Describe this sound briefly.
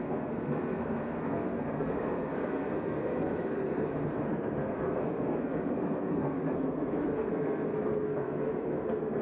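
Shin-Keisei car 252, a nose-suspended-drive (tsurikake) electric train, running along the track. Its wheels make a steady running noise on the rails, under a faint, steady hum from the traction motors and gearing.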